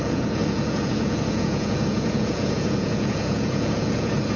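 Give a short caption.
Heavy truck driving at highway speed, heard inside the cab.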